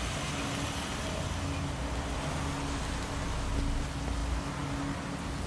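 Steady low outdoor rumble with faint low tones drifting in and out.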